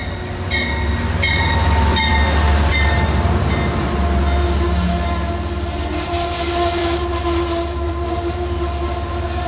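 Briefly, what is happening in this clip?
Amtrak passenger train rolling and picking up speed, with a low rumble and wheels clicking over rail joints, the clicks coming faster and louder.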